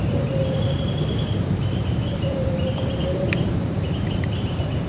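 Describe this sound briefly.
Small birds calling in winter woods.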